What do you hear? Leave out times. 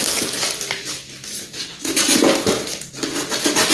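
Cardboard box and packing tape being torn open by hand.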